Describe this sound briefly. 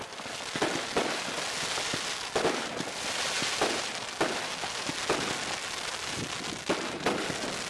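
Consumer firework cakes firing in quick succession: a dense run of bangs and crackling as shots burst overhead.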